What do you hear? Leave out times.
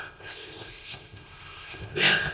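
A man breathing hard in short, noisy breaths while pulling layered T-shirts off over his head, the cotton fabric rustling in between.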